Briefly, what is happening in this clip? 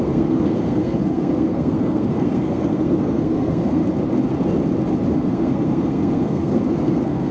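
Airliner engines and rushing air heard inside the passenger cabin during the climb after takeoff: a steady low rush that does not change.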